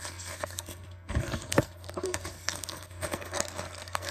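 Small packaging being handled and opened: crinkling and tearing with scattered light clicks, a few louder ones about one and a half seconds in.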